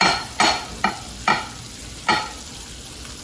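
Five light clicks and taps as small green chillies are picked off a plate and dropped into a frying pan of chicken and onions.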